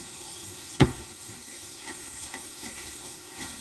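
Salmon fillets frying in oil in a pan: a steady, soft sizzle, with one sharp knock about half a second in.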